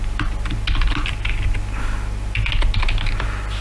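Typing on a computer keyboard: scattered key clicks, in a quick run about a second in and another short run near three seconds, over a faint steady low hum.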